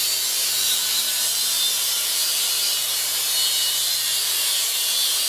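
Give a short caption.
Angle grinder clamped in a vise.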